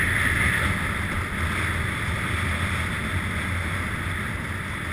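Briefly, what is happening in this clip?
Snowboard sliding down a groomed, hard-packed slope.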